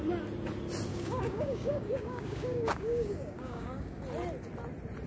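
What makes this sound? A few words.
voices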